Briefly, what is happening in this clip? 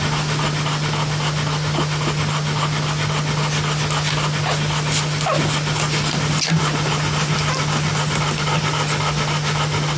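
Flat-coated retriever panting steadily, under a constant low hum. Scattered soft clicks and a few short squeaks break in here and there.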